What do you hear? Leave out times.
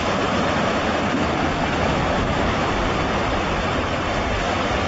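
Steady wind and water noise, with a low, uneven wind rumble on the microphone.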